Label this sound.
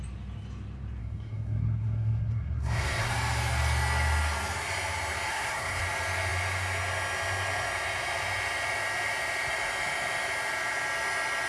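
heat gun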